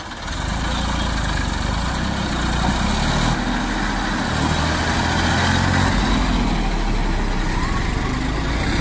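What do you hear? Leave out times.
Massey Ferguson tractors pulling trolleys loaded with soil drive past one after another, their diesel engines running steadily under load.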